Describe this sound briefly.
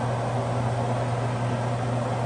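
Steady mechanical hum with an even airy whoosh, like a fan or kitchen appliance running, unchanging throughout.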